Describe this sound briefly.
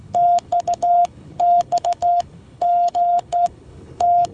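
Morse code heard as a radio's CW sidetone: a single steady beep switching on and off in dots and dashes over a quiet background while the operator sends.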